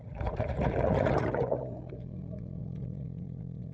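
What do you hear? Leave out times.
Underwater breathing through a hookah diving regulator.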